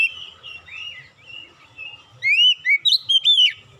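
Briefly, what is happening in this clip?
Oriental magpie-robin singing.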